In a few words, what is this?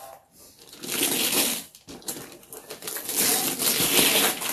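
wrapping paper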